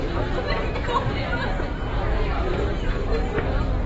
Taipei main Station, Taiwan - Walking in the station
Walking into the station
Binaural recordings